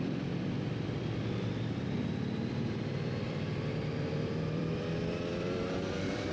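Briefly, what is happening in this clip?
Motorcycle engine heard from the rider's seat while riding in traffic.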